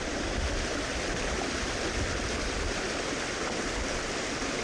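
Mountain stream rushing steadily over rocks and small cascades.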